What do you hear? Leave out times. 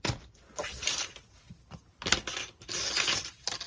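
Thin metal craft cutting dies clicking and clinking as they are handled and sorted, with pouches rustling in between.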